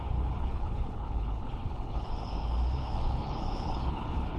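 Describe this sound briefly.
Motorcycle being ridden through city traffic: steady engine and road noise with a heavy low rumble.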